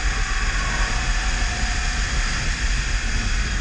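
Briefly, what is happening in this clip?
BMW E36 328is's 2.8-litre straight-six engine pulling hard at track speed, heard from inside the cabin over steady road and wind noise, its pitch rising and falling with the throttle through the corners. Brief higher-pitched squeals come and go a few times.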